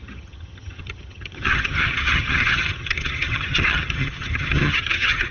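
A snow kayak pushing through snow-laden brush: twigs and branches scraping, rustling and snapping against the hull and the bow-mounted camera. It starts quietly and turns into a loud, continuous scraping about one and a half seconds in, with several sharp cracks.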